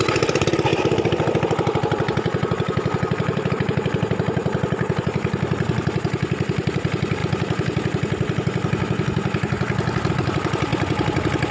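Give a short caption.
A Yamaha MZ300 single-cylinder four-stroke petrol engine drives a longtail boat propeller, running steadily under way.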